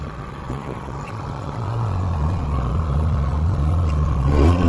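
Snowmobile engine running steadily, getting gradually louder, then revving up about four and a half seconds in as the sled sets off across the snow.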